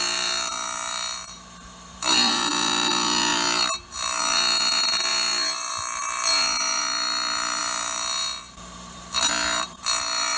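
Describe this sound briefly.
Surface grinder wheel grinding the splines of a hardened steel tractor shaft, a loud steady high-pitched screech.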